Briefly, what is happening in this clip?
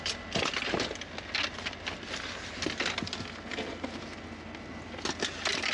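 A string of sharp knocks and clatters with rustling between, from fishing gear (rods, reels and tackle) being handled and pulled out of a van.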